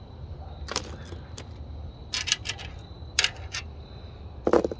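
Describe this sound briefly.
Transmission pan bolts clicking and clinking as they are picked up and set down on the workbench, a handful of separate small metal clicks with pauses between them.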